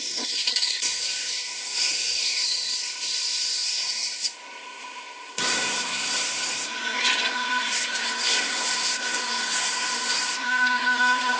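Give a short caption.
Woodworking power tools.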